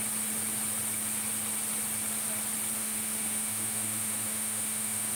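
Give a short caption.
Steady machine hum with a hiss over it, unchanging throughout.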